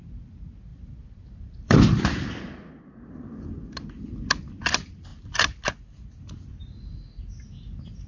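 A single shot from a short-barrelled Black Creek Labs Bison bolt-action rifle in .223 Remington: a sharp crack with about a second of echoing tail. About two seconds later comes a quick run of short metallic clicks as the bolt is worked to chamber the next round.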